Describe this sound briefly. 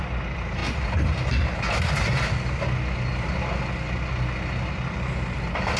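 Diesel engine of a hydraulic scrap grab crane running steadily.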